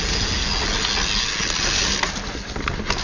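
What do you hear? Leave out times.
Mountain bike rolling fast over a dirt forest trail: the rear freehub's pawls buzz in a rapid ratcheting while the rider coasts, dropping out for moments several times as the rider pedals, over a steady rumble and rattle of tyres and bike on the ground.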